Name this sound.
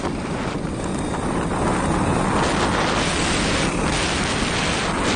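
wind noise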